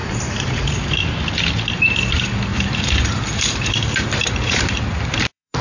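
Outdoor background with a steady low rumble and scattered small clicks and ticks, with a few faint high chirps.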